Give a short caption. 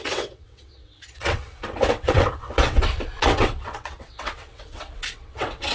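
Metal hand tools, pliers among them, clicking, knocking and rattling as they are handled and sorted in an open plastic toolbox. The sounds come as irregular sharp knocks and short clattering runs with gaps between.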